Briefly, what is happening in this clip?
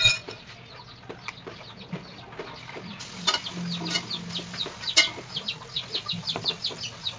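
Stainless steel wok and utensils clanking.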